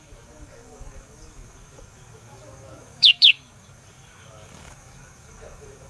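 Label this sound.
bulbul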